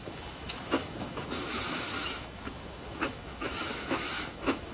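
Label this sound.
chewing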